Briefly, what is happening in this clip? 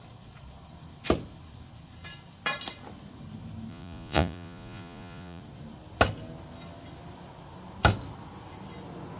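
Long steel digging bar striking the concrete and rubble around the base of a hardwood pole, breaking the concrete up to free the pole.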